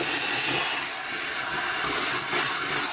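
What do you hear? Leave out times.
Vacuum cleaner running steadily, its crevice nozzle sucking dirt off a tractor cab's rubber floor mat, with occasional sharp clicks as bits of grit go up the nozzle.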